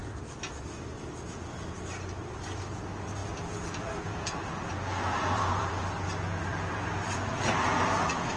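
A vehicle engine running as a steady low hum, swelling twice, about halfway through and again near the end. A few faint clicks of metal nuts and washers being handled.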